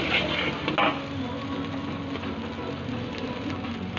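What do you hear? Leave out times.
Metal spatula scraping and clanking against an aluminium wok as fried rice is stir-fried, with the sizzle of frying underneath.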